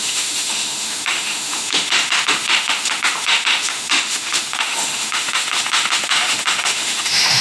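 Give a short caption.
Chef's knife cutting a red onion on a wooden cutting board: a few spaced cuts.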